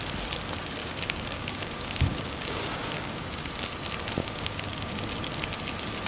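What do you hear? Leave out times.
Steady rain falling.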